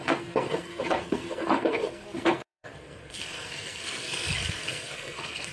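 A metal spoon scraping and clinking against a metal pot as ground spices are stirred into frying onions and tomatoes. About two and a half seconds in, water is poured into the hot pot with a steady rushing hiss.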